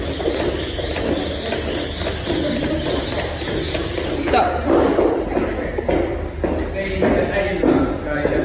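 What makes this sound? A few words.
jump rope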